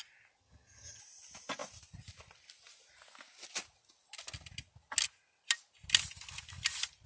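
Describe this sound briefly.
Ramrod pushing a tight-fitting patched ball down a muzzle-loading rifle's barrel.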